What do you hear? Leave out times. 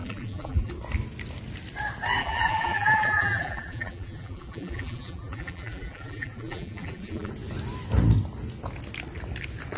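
A puppy eating rice from a plate, a run of small chewing and licking clicks.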